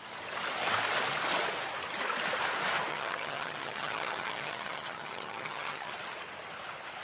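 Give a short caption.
Ocean surf.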